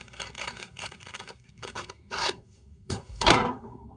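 Scissors cutting through construction paper in a run of short snips, with paper rustling. About three seconds in comes a louder knock as the scissors are set down on the table.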